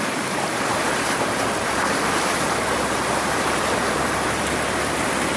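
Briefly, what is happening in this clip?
Steady outdoor rushing noise, like running water or wind, in several stretches that switch abruptly from one to the next.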